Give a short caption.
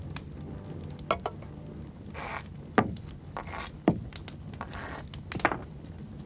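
Loose bricks being lifted and set back into a brick wall: scattered short clinks, knocks and scrapes, about a dozen at irregular intervals.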